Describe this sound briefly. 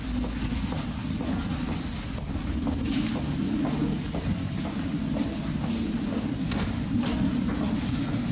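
Footsteps in an underground pedestrian passage over a steady low rumble.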